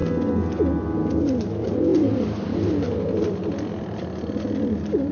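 Rock pigeons cooing: several overlapping low, warbling coos repeating.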